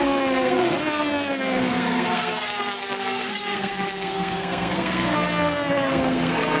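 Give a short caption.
A pack of endurance race cars, LMP2 prototypes and GTE cars including a Corvette, passing one after another through a corner, several engines heard at once. Their engine notes overlap and mostly fall in pitch, with some rising again as cars pull away.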